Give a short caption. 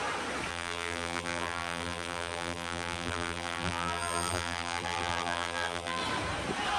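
Ambient noise of a large indoor sports hall: a steady wash of room noise with indistinct distant voices.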